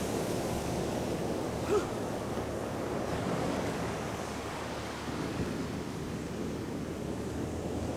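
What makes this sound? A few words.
ocean surf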